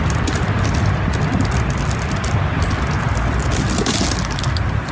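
Plastic packaging rustling and crinkling as tool accessories are unpacked by hand, with scattered sharp crackles and a louder crinkle about four seconds in.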